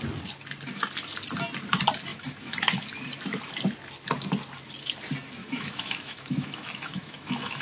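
Hands squeezing and kneading pieces of pork belly in a wet char siu marinade in a bowl: irregular squelches and slaps.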